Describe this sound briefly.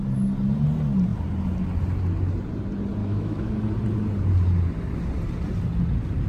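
Engine of a large road vehicle running close by in street traffic.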